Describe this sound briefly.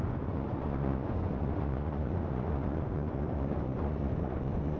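Wind buffeting the microphone: a steady, loud rumbling noise, heaviest in the low end, without a break.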